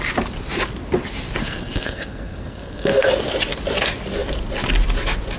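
Paper rustling and crinkling as a model kit's printed instruction sheets are handled and unfolded over the open box of bagged plastic sprues: scattered small rustles and clicks, busiest a little past halfway.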